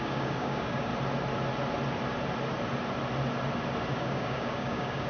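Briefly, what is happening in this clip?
Steady low hiss with a faint, unchanging hum underneath: background room noise, with no distinct sound from the hands coiling the soft clay.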